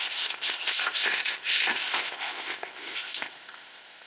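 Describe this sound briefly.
Paper pages of a small printed user manual rustling and being turned by hand.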